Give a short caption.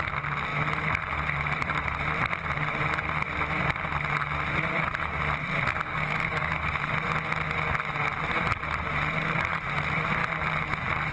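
Twin Yanmar BY 260 hp diesel engines of a Stirling 34 offshore race boat running flat out, heard from on board, over a steady rush of water and wind. The engine note holds steady, with small shifts in pitch now and then.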